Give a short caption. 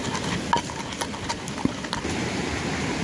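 Wooden mortar and pestle being handled while lime is squeezed into it.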